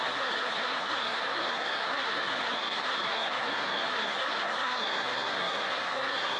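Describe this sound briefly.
Waterfall in flood, a swollen river of brown water pouring over rocks: a loud, steady rush of falling water.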